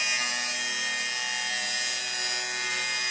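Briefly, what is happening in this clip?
Woodworking.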